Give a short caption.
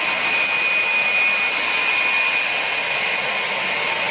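Ilyushin Il-76 transport's four turbofan engines running as it taxis close by: a steady rushing noise with a high whine held through it.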